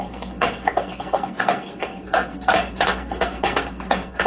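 Spoon clinking against the sides of a glass measuring cup while stirring a thick cake filling, a quick, uneven run of light ticks.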